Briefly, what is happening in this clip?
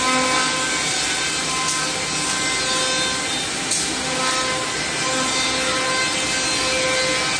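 Woodmaster four-head CNC mortising machine running, its spindles drilling and oscillating to cut mortises in wooden parts.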